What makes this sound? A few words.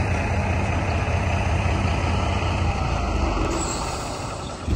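engine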